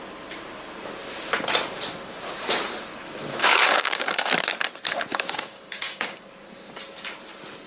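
A plastic packet of chocolate chips crinkling and rustling as it is handled and opened. It is loudest about three and a half seconds in, with a run of short sharp crackles just after.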